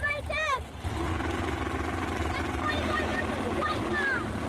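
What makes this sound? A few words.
race car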